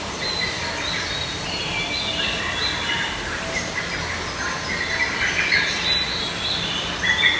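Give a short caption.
Many small birds chirping and twittering over a steady background noise.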